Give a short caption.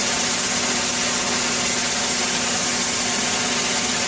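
Ultra-high-pressure water jet (hydroblasting at 1000–2500 bar) stripping paint off a steel plate: a steady, loud hiss of the jet over an even machine drone.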